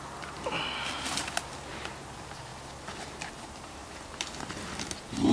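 Dry grass, twigs and brush rustling and snapping as a trap set is handled by hand and with a stick, with scattered clicks. A short, louder low-pitched sound comes near the end.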